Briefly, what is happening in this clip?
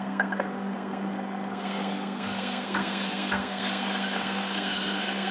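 Hobart 110-volt MIG welder laying several short welds.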